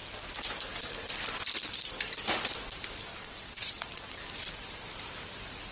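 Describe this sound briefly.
Hands handling a paper watch hang tag and a stainless steel watch bracelet while working the tag's string loose.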